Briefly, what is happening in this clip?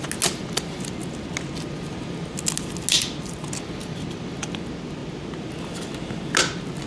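Sharp cracks and pops as a plastic plate mould is bent to release a cured fiberglass-epoxy part, with some crinkling of the vacuum bag plastic.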